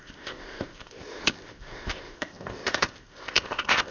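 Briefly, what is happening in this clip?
Footsteps on bare granite rock.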